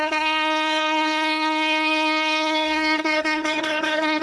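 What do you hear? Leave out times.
A ship's horn sounds one long, loud, steady note.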